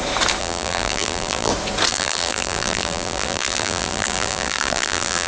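Plastic wrapper of an individually packed snack cake being opened by hand: quiet, scattered crinkling with a few sharp little clicks.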